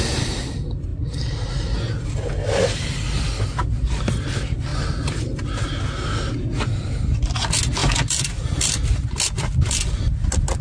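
Hand tools clicking and tapping on metal as the auxiliary water pump's bolts are tightened: a quick, irregular run of sharp clicks begins about seven seconds in, over a low steady background rumble.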